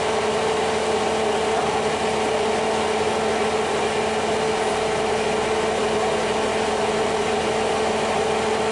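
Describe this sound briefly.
Cummins ISC diesel engine of a 2002 Blue Bird CS transit bus running steadily with a constant whine.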